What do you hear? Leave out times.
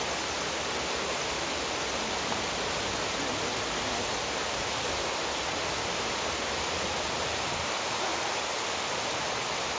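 Churning water rushing steadily, an even roar of turbulent flow with no breaks.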